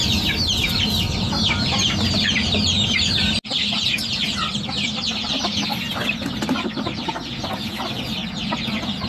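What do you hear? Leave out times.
A crowd of young chicks peeping without pause: a dense chorus of short, high cheeps that fall in pitch, broken by two brief cut-outs.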